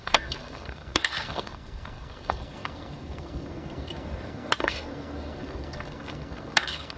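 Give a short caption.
A metal spatula scraping and clinking against a metal wok as pig feet are turned, with a steady sizzle of the pig feet frying in their reduced Coca-Cola sauce underneath.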